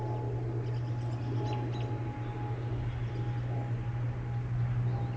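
Outdoor ambience: a steady low hum with a thin, steady high tone above it, and a few faint, brief bird chirps about one and a half seconds in and again near the end.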